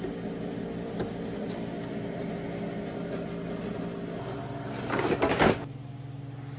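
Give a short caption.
Plastic body panels and trim of a Can-Am Renegade ATV being handled and snapped back into place.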